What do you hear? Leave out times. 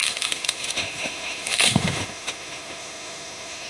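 Tropical forest ambience.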